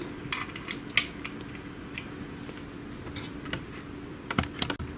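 Scattered light clicks and taps of hands fitting a screw into the sheet-metal formatter-board cage of an HP LaserJet 6L laser printer, with a quicker cluster of clicks near the end. A faint steady hum runs underneath.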